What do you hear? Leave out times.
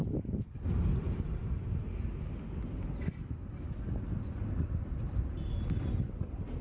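Wind buffeting an outdoor microphone: a continuous, uneven low rumble that rises and falls.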